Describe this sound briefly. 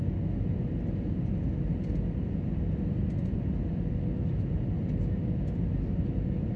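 Steady cabin noise inside an Airbus A320neo in descent: a deep, even rumble of engines and airflow with a faint steady hum on top.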